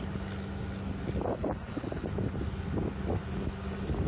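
Fishing boat's engine running steadily with a constant low hum while the boat is worked off the shallows, with wind on the microphone. A few short, louder bursts come about one and a half seconds in and near the end.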